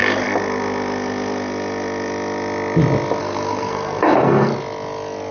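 Delonghi ECP3420 espresso machine's vibratory pump switching on and buzzing steadily as it pushes water through the pressurized portafilter to brew a shot. Two brief louder knocks come about two and a half and four seconds in.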